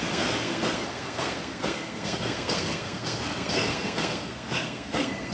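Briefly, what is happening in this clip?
An R62A subway train pulling out of the station close past the platform, with steady wheel and car noise and rapid clacking over the rail joints.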